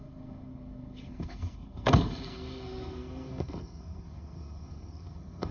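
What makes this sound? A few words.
power window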